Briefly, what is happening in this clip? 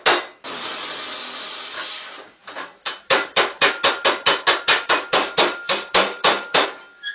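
Hand hammer striking a steel armour visor held over a stake, in quick runs of ringing metal-on-metal blows.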